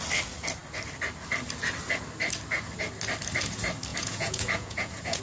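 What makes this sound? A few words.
dog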